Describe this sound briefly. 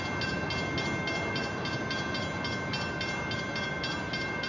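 Mechanical railroad crossing bell ringing steadily with rapid, even strokes.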